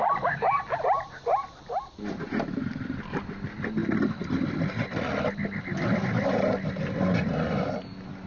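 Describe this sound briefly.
Brown bear (Caucasian subspecies) growling.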